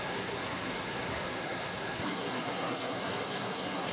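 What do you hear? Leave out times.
Steady mechanical whir and hum of an industrial laundry's machinery and ventilation, changing in character several times.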